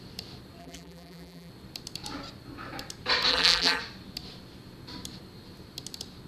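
Computer mouse clicking a number of times, scattered irregularly, over a faint steady hum. A little past three seconds in comes a louder, breathy rush of noise lasting under a second.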